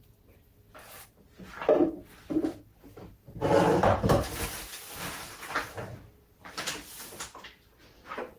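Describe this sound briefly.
Kitchen handling sounds as spice containers are opened and used: a few scattered knocks and clatters.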